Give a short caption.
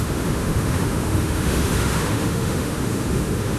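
Steady rush of flowing river water mixed with wind noise on the microphone.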